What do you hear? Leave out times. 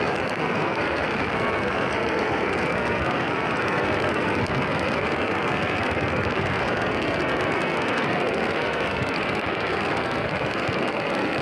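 Fast-flowing floodwater rushing through a street, a steady, unbroken rush of water noise.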